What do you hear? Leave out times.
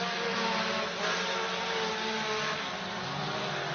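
A pack of dirt-track U-car race cars running at speed around the oval. Several engines are heard together, their pitches rising and falling as the cars pass and lift through the turns.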